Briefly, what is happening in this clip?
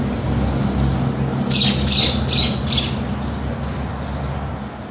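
Small songbird calling from a treetop.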